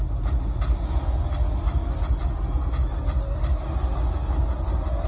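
K-line line array speaker system playing a bass-heavy demo at high volume. A deep, continuous bass dominates, with sharp percussive hits on top, most of them in the first half.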